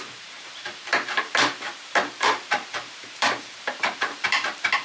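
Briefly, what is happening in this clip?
Steel socket of an old framing chisel knocking and clicking against a carved dogwood handle as it is slid on and off to test the fit.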